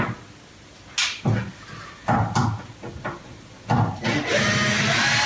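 A few light knocks and taps on wood, then an electric screwdriver running steadily for about two seconds near the end, backing a screw out of the pine wardrobe's back panel.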